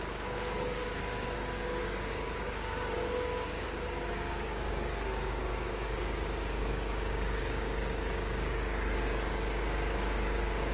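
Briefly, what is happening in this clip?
Richpeace multi-needle high-speed quilting machine running in production, a steady mechanical din with a constant hum over an even low rumble.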